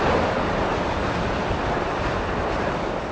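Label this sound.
wind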